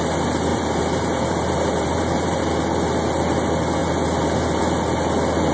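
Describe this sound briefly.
Cessna 172's piston engine and propeller droning steadily, heard from inside the cabin, with a constant hiss over it and no change in pitch.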